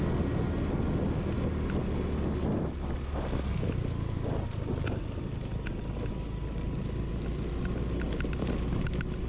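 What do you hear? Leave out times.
Small scooter engine running steadily while riding over loose sand, with wind buffeting the microphone. The engine note eases off briefly a couple of times.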